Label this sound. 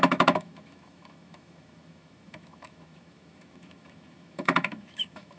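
hammer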